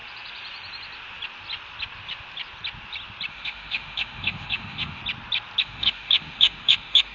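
Osprey giving a rapid series of sharp, high chirps, about four a second, which starts about a second in and grows louder toward the end: the osprey's alarm call. A steady hiss lies underneath.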